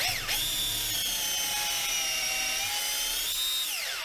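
Cordless drill boring a pilot hole into the centre of a spalted beech bowl blank. The motor whine rises in pitch as it spins up, holds steady, and drops near the end as the drill slows.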